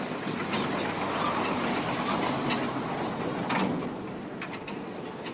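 Forklifts running while carrying a large steel plate between them, with repeated metallic clicks and clanks, one louder clank about three and a half seconds in.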